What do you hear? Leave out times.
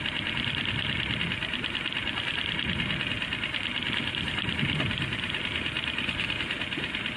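Small fishing boat's engine idling steadily, a fast, even beat under a constant hiss.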